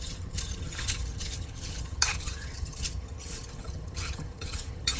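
Wooden chopsticks tossing cut daikon radish strips and chopped daikon leaves in a bowl to mix in salt and sugar, with irregular clicks and scrapes of the chopsticks against the bowl.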